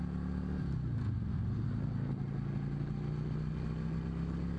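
Yamaha V Star 650's air-cooled V-twin engine running under way, heard from the rider's seat. Its pitch drops about a second in, as at a gear change, then rises steadily as the bike accelerates.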